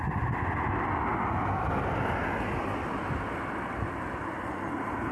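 A car passing on the road, its tyre and engine noise swelling to a peak about a second in and then slowly fading.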